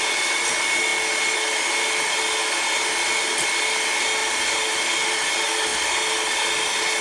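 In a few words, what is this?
hand mixer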